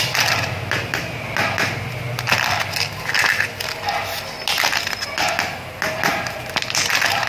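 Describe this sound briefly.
Hard plastic surprise-egg candy packages clicking and knocking against one another as hands pick through a pile and turn one over, in many irregular sharp clicks and cracks.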